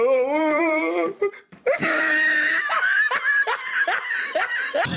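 A man's long, wavering shout, then loud laughter in short falling bursts about two to three a second.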